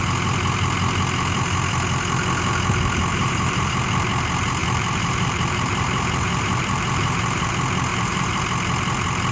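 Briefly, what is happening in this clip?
2004 Ford F-450 Super Duty's 6.0-litre Power Stroke turbodiesel V8 idling steadily, running great.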